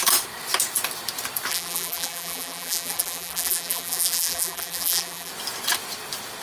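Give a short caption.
Scattered light clicks and ticks of a small socket driver and small metal parts being handled while a tiny nut is undone on the back of an alternator.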